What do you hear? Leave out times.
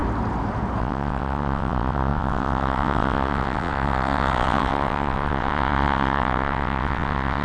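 Steady city traffic and bus noise: a Mercedes-Benz city bus running at a curbside stop amid road traffic, with no single event standing out.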